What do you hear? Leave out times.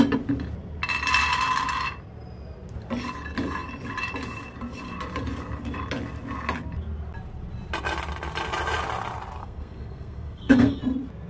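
Peanuts and seeds being stirred and scraped around a nonstick pan with a wooden spatula, in rattling spells, with two sharp knocks.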